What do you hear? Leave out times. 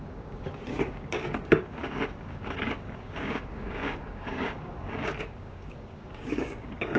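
Crunchy chocolate cereal in milk being chewed.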